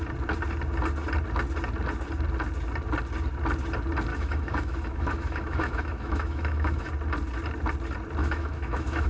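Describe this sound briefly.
Peckett & Sons industrial steam locomotive heard from its own footplate while running under way: a steady, loud mix of exhaust beats, motion and wheels on the rails.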